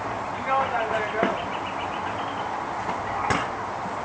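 Unintelligible voices calling out in the distance over a steady background hum, with a single sharp knock about three and a half seconds in.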